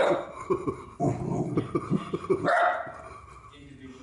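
Small dog barking at a plush toy dog: a bark just at the start, a run of short rapid yaps, and one louder, sharper bark near three seconds in.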